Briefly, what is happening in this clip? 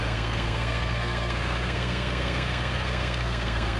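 Farmtrac 6060 tractor's three-cylinder diesel engine running steadily under load as it pulls a disc harrow through soil.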